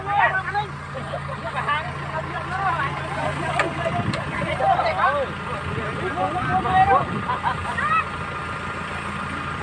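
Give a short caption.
Kubota combine harvester's engine running steadily, a constant hum, with several people's voices talking and calling out over it.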